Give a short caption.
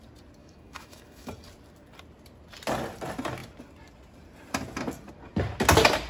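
Dry leaves crackling and crunching under feet and paws.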